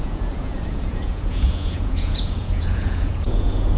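A few short, high chirps from small birds over a steady low outdoor rumble.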